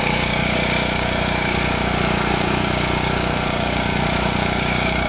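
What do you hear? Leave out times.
Engine of a 9 HP agri cart power weeder running at a steady speed, a loud, even mechanical drone.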